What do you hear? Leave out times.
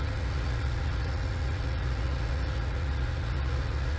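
Skid steer loader's engine running steadily at constant speed close by, a loud low hum.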